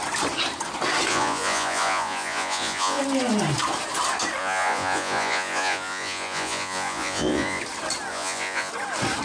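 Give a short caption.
Many caged poultry calling and clucking together in a hatchery barn, with a few longer falling calls and scattered clicks and knocks of cage wire and equipment.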